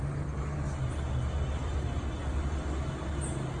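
Steady street traffic noise under a low, even engine hum.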